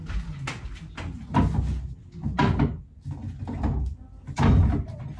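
Groceries being put away in a fridge: a handful of separate knocks and clatters as containers are set onto the shelves and door bins. The loudest knock comes about halfway through.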